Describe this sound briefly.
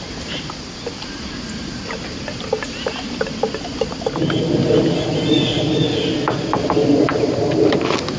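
Clicks and knocks of plastic caps and a fuel can being handled against a chainsaw during refuelling, with a couple of short rattles from caps being unscrewed.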